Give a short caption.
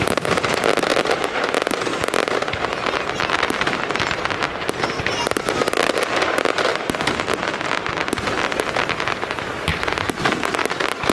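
Pirotecnia López's aerial fireworks display: a dense, unbroken barrage of shells launching and bursting, many bangs close together over a constant crackling.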